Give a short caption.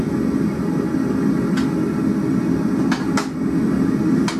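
Propane gas forge burner running with a steady low rush, while a hammer strikes hot steel on the anvil at irregular intervals, forging a square-bar wall hook.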